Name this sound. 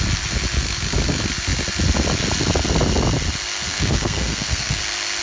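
hammer drill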